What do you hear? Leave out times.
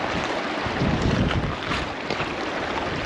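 Shallow, muddy floodwater running fast over a gravel riverbed, swollen by a flash flood: a steady rushing hiss. Gusts of wind buffet the microphone now and then.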